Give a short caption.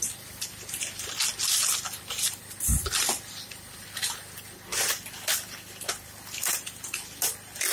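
Dry palm fronds crackling in an open cooking fire: irregular sharp cracks and snaps, about a dozen scattered through.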